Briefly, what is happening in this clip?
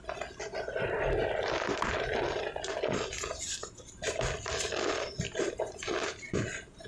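Dry cement balls crushed and crumbled between the fingers over loose cement powder in a metal basin: a steady run of crisp crunches and crackles.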